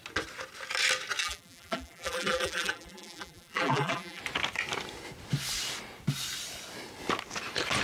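Hands handling and working on a plastic RC car: scattered clicks and knocks with brief bursts of rustling, and a louder knock about three and a half seconds in.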